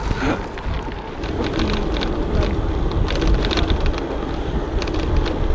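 Wind buffeting the microphone in a heavy low rumble while a gravel bike rolls along, with a steady crackle of tyres over a rough surface.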